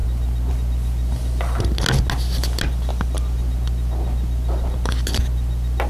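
Small plastic LEGO minifigure parts clicking and knocking as they are handled and fitted together close to the microphone, loudest in a quick cluster of clicks a little over one and a half seconds in, with single clicks after. A steady low electrical hum runs underneath.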